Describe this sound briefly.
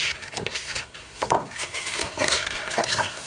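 Pages of a hardcover picture book being turned by hand: paper rustling and sliding in a string of short scrapes.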